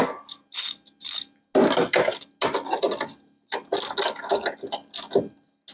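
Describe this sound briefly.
Hand ratchet clicking in quick runs as two bolts are tightened, pausing between bursts of strokes.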